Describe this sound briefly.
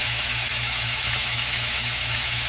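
Diced onion, garlic and bell pepper sizzling in olive oil in a frying pan, stirred with a wooden spoon that clicks against the pan now and then.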